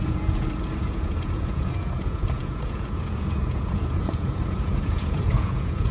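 Vehicle driving on a dirt road: a steady low rumble of engine and tyres on the unpaved surface.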